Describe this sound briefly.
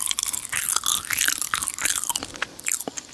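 Close-miked chewing of a soft, sticky Hadir dried jujube (date), with many small wet mouth clicks.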